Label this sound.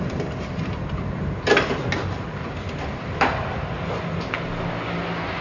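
outdoor ambience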